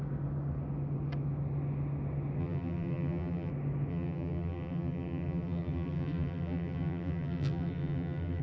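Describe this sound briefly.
Boat motor humming steadily at a low pitch, with a few small sharp ticks over it.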